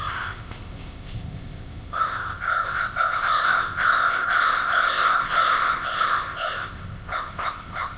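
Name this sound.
animal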